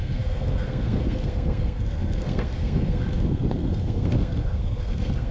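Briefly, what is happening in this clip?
Wind buffeting the microphone: a loud, steady low rumble, with a faint steady tone and a few faint ticks in the background.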